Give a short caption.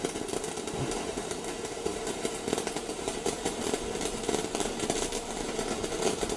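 Shielded metal arc (stick) welding with a 3.2 mm covered electrode at 130 amps.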